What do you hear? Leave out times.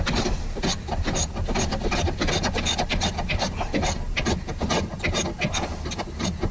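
Hand ratchet clicking quickly as it turns a transmission mount bolt through a wobble extension, backing the bolt out.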